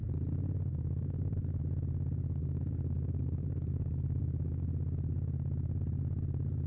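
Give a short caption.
Yamaha MT-07 (FZ-07) 689 cc parallel-twin engine running at low, steady revs in slow traffic, heard from the rider's seat.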